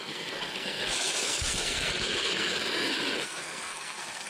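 Spring water gushing and splashing out of a pipe outlet, growing louder for about two seconds in the middle before falling back to a softer rush.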